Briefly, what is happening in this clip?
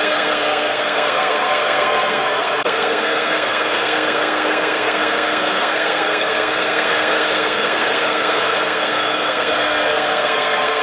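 DeWalt DW735 thickness planer running steadily: its motor, cutterhead and chip-ejection fan make a loud, even noise with a steady hum. A test board goes through for a very light skim cut on each face.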